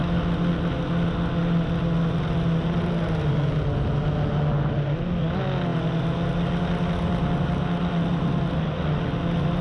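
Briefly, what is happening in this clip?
Drone's electric motors and propellers buzzing steadily in flight, heard up close from its onboard camera.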